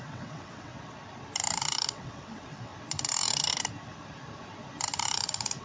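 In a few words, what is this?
control knob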